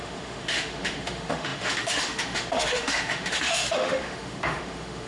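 Irregular clinks and knocks of a cup and utensil against a mixing bowl as pancake batter is worked, with one sharper knock a little past halfway.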